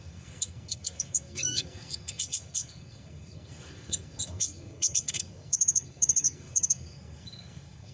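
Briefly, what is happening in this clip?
Male sunbird singing vigorously: a long run of quick high chirps, whistles and rapid trills, packed with varied phrases.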